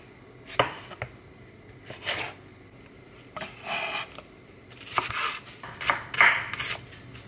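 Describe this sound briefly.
Chef's knife chopping bell pepper and red onion on a wooden cutting board: irregular knife strikes against the board, some in quick clusters.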